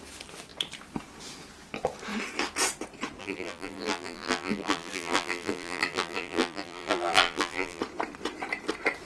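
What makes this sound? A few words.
chewing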